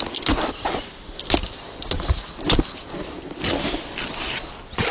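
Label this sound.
bird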